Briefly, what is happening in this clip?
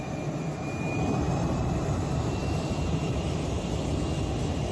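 HAL Tejas fighter's single General Electric F404 turbofan running as the jet taxis: a steady high turbine whine over a heavy engine rumble.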